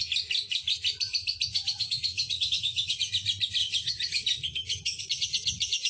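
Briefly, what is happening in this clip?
Male lovebird's ngekek.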